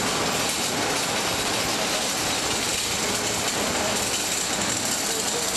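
Passing train: a steady noise of wheels running on rails, with no breaks.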